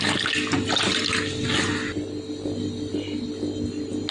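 Hand splashing and rubbing dried mackerel pieces in water in a stainless steel bowl for about two seconds, then quieter; a short sharp sound near the end.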